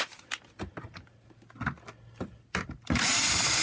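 Light clicks and taps of tools being handled, then about three seconds in a cordless drill-driver starts and runs steadily for about a second, undoing a screw in a vacuum cleaner's power nozzle.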